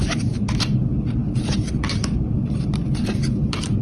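Cardboard trading cards flipped through by hand, each card slid off a stack with a short, sharp swish, about a dozen at an irregular pace.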